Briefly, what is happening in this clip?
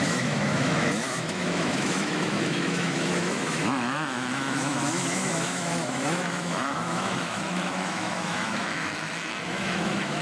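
Vintage motocross dirt bikes racing, their engines revving up and down.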